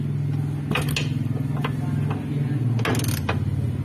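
Metal clinks and taps of a socket wrench working the nuts of a lower suspension ball joint: a couple of sharp clinks about a second in and a longer clatter around three seconds in, over a steady low hum.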